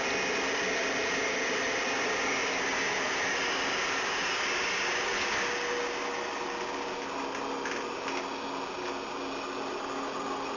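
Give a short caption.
Old turret lathe running under power.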